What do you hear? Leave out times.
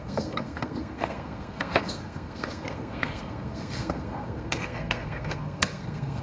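Small metallic clicks and clinks of a 10 mm hex tool working the drain plug out of the ZF 6HP automatic transmission's oil pan, scattered irregularly.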